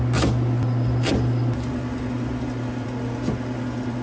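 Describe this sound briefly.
A kitchen knife chopping red potatoes on a cutting board.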